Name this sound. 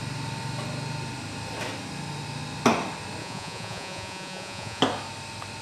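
knocking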